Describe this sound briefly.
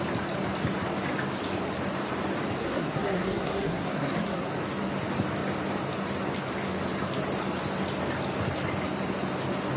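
Steady trickling and dripping water with a low hum underneath.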